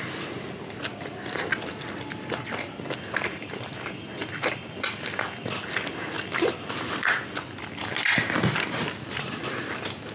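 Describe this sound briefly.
A person biting into and chewing chicken kothey, pan-fried momos, with irregular crisp crunches.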